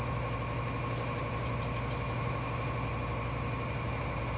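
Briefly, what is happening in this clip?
Steady drone of a diesel railcar's engine and wheels on the track, heard inside the driver's cab, with a few faint clicks from the rails.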